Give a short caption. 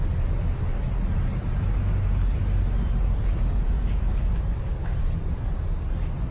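A steady, high-pitched insect chorus, such as crickets, over a low rumble.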